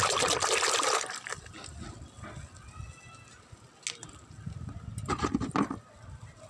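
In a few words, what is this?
water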